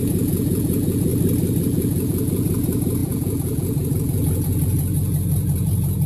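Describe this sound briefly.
2007 Chevy Avalanche 1500's V8 engine idling steadily.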